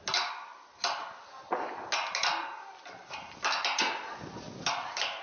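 A 10 mm spanner working the bolt on a satellite dish's metal LNB support arm, giving a series of sharp, irregular metal clicks and clinks as the nut is tightened.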